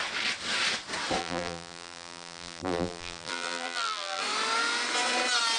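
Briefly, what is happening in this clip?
Electric hand planer shaving a wooden beam.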